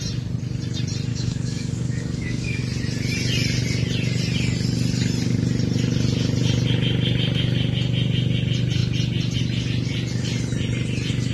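Birds chirping and twittering, with a run of quick repeated chirps partway through, over a steady low mechanical hum.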